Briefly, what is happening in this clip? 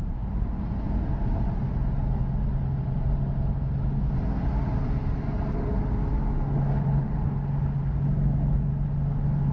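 Jaguar F-Type sports car engine running while driving, over steady road and wind noise.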